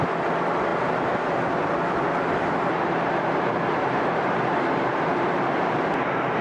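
A steady, even mechanical din with a faint low hum underneath, unchanging throughout.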